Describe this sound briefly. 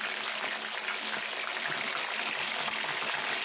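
Raw chicken leg pieces sizzling in a cup of hot cooking oil, just added to the pan.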